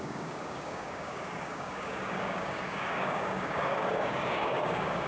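Airbus A320 airliner's jet engines running as it rolls along the runway after landing. The noise swells about three seconds in and is loudest near the end as the aircraft passes closest.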